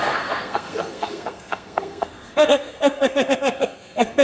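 A man laughing. It begins as a looser spell of laughter, and from about two seconds in becomes loud, quick, repeated 'ha-ha' bursts, each rising and falling in pitch.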